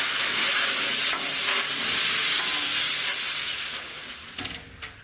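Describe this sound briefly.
Pressure-washer lance spraying a jet of water into the inside of an upturned plastic wheelie bin.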